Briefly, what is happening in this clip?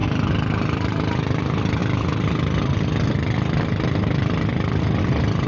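Outrigger boat's engine running steadily.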